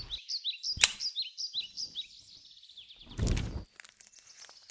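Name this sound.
footsteps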